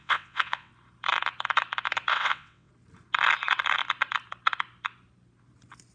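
Small puck-shaped novelty radio's speaker crackling with static: scattered sharp clicks, then two thin, tinny bursts of crackling hiss, each a second or two long, dying to a few faint clicks near the end.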